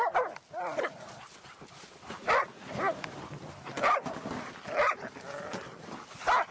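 A pack of hunting dogs, Kazakh tazy sighthounds, barking and yelping: a quick run of about five short barks at the start, then single loud barks about once a second.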